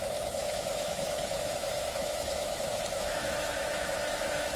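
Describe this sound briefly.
A small electric motor running with a steady, even hum, with a faint hiss over it.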